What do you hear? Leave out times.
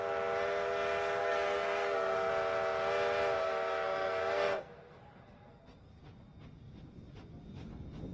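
Steam locomotive whistle on a 2-8-0 Consolidation, several tones together.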